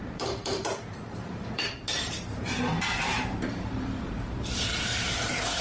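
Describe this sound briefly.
Steel spoon and ladle clinking against steel pots and a spice box as a tempering of cumin and dried red chilli in ghee is made for khichdi.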